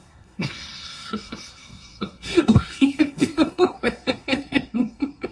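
Rapid rhythmic laughter, about five short pulses a second, starting a little past one and a half seconds in, after a breathy hiss.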